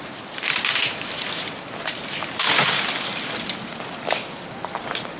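Short rustles and clicks: a quick cluster about half a second in and a louder, brief rustle about two and a half seconds in. Faint bird chirps sound in the background.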